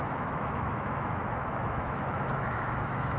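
Steady roar of road traffic from a nearby highway, without a break.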